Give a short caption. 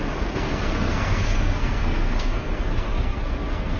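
Steady low rumble of a bicycle rolling along a paved sidewalk, tyre noise mixed with wind on the camera's microphone, with a few light knocks from bumps.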